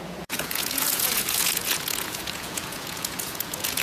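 Plastic snack-bag wrapper crinkling as it is handled, with a cluster of sharp crackles over the first couple of seconds and scattered ones after, over a steady background hiss.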